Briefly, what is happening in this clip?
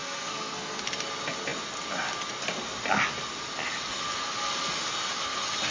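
Machine-shop noise: a steady hiss of running machinery and metal grinding with a steady whine under it, and a few sharp clanks of metal.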